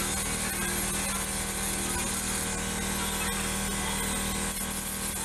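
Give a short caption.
Angle grinder running against steel without pause, a steady grinding noise.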